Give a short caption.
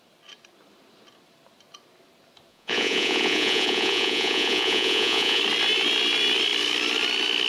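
Cordless drill spinning a 1911 grip screw in its chuck while a flat file is held against the underside of the screw head, filing it down.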